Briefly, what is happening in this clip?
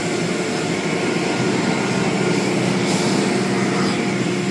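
Automatic car wash machinery running.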